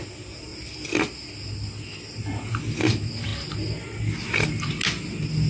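Knife blade clicking against a plastic cutting board while filleting a fish: five short sharp clicks about a second apart, the loudest near the end, over a faint steady hum.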